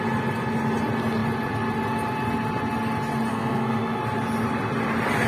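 Steady running hum and road noise of an open-sided passenger vehicle in motion, heard from the passenger bench, with a brief louder rush about five seconds in.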